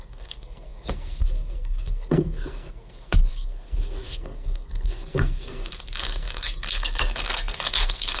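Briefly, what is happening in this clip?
Foil wrapper of an Upper Deck hockey card pack being torn open and crinkled, with cards clicking against each other as they are handled.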